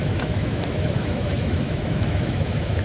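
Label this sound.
insects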